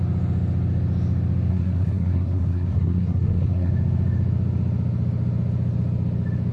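Inside a moving Adelaide Metro 3000 class diesel railcar: the engine runs at a steady pitch with a loud low hum over the rumble of the running train.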